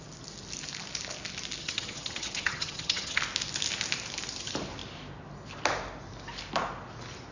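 Detergent pouring and scattering over a soaked rug on wet tiles: a dense crackling hiss of fine patter for about four seconds, fading out. Two sharp knocks follow near the end.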